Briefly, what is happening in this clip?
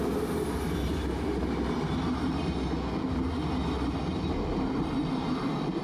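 Red ÖBB electric locomotive and its CityShuttle passenger coaches passing at close range, with steady wheel-on-rail noise from the rolling coaches.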